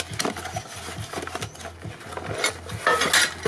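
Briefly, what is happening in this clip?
Hands opening a cardboard box and a plastic bag of small target parts.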